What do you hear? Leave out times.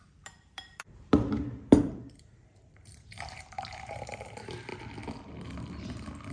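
Green juice poured from a glass jug into cut-glass tumblers.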